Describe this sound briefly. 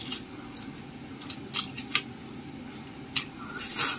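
Close-miked wet chewing and mouth smacking of spicy fried noodles and chewy imitation octopus strips. Many short sharp clicks and wet smacks are scattered irregularly throughout.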